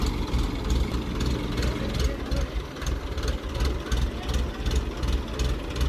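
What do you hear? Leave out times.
Mobile crane's diesel engine running steadily.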